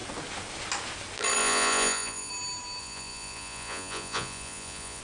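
Electric apartment doorbell ringing once for under a second, its ringing tones fading over the next two seconds. Light clicks of coat hangers on a rail come before and after it.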